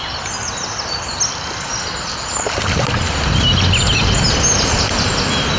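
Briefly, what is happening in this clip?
Outdoor ambience: small birds chirping over a steady hiss.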